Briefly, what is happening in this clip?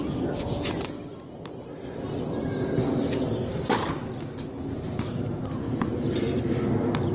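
Tennis serves.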